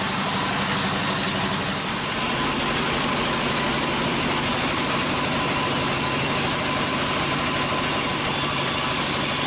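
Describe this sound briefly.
Large band sawmill running steadily, its blade cutting lengthwise through a teak log over the steady hum of the machine's motor.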